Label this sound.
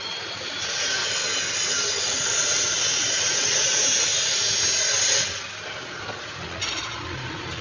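boring machine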